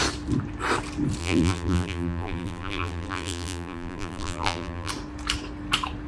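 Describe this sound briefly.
Close-miked eating of sticky, sauce-glazed braised pork belly: wet chewing and lip-smacking in many short clicks and smacks, over a steady low hum.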